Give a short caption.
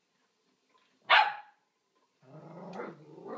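A small spaniel barking in sharp single barks.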